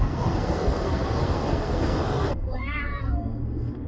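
Steady rushing of river water at a small waterfall, cutting off suddenly about two and a half seconds in to the low road hum inside a moving car, over which a drawn-out "wow" is heard.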